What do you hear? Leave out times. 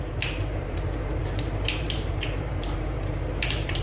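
Mustard seeds beginning to pop in hot coconut oil in a clay pot.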